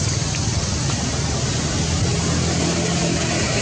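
Steady low engine rumble of motor traffic, with a faint hum coming in about halfway through.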